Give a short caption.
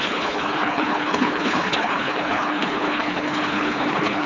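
Steady machinery hum and rush with a constant low tone, with a few light clicks.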